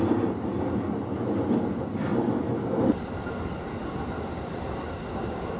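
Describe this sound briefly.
Cabin running noise of a JR East E233 series electric commuter train at speed: a loud rumble of wheels on rail with scattered clacks.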